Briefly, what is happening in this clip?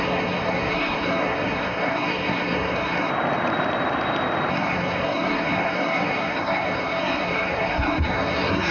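Boeing 747-200 jet engines running at low thrust as the airliner taxis on a wet runway: a steady rushing noise.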